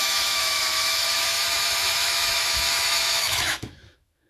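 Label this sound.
cordless screwdriver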